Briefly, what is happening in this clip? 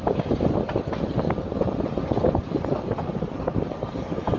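Narrow gauge steam train heard from an open carriage window: a steady rumble with wheels clicking over the rail.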